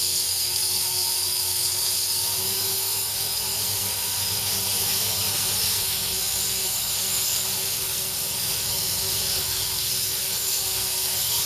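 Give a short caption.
EXI 450 Pro electric RC helicopter running: a high, steady whine from its electric motor over the whirr of the spinning rotor blades.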